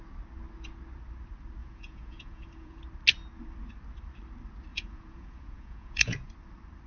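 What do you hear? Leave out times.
Small metal clicks and light scrapes from an early-1960s Soviet Leningrad petrol pocket lighter being handled, its insert slid in and out of the case.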